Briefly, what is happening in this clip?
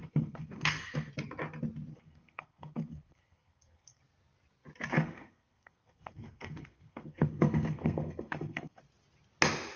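Irregular plastic clicks, knocks and scraping from a twin switched socket faceplate being pushed onto its surface-mounted plastic back box and screwed down, with short pauses between bursts.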